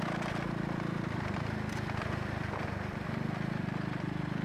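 Motorcycle engine running at steady low revs on a gravel road, with a few crackles of loose stones under the tyres; the engine note dips briefly about three seconds in.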